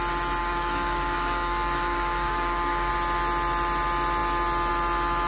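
Steady electrical hum made of several fixed tones from the running homemade generator circuit that is lighting the LED panel.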